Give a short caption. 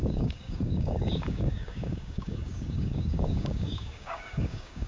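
Footsteps on a dirt path with irregular low rumbles on the microphone. Birds chirp briefly now and then in the background.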